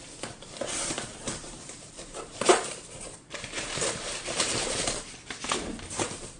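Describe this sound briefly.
Plastic wrapping crinkling and tearing as trading card boxes and packs are opened by hand, with scattered sharp knocks.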